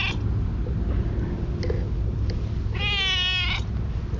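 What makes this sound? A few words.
cat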